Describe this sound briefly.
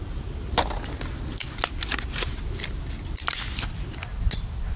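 Camping gear being handled: fabric rustling as bags are packed into a plastic motorcycle top case, a plastic bag crinkling as a grill plate is pulled out, and wooden kindling sticks clacking against a perforated steel fire cylinder. Many sharp clicks and knocks.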